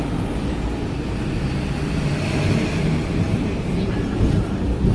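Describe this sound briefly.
Hong Kong double-decker tram running along its street tracks, heard from the upper deck: a steady low rumble of motor and wheels on rail.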